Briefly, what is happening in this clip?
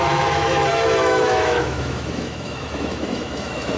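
A WCH mechanical crossing bell rings in rapid, steady strokes throughout.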